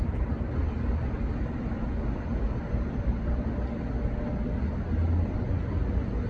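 Steady low rumbling background noise with an even hiss over it, and no distinct events.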